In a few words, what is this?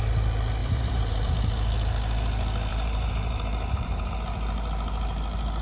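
engine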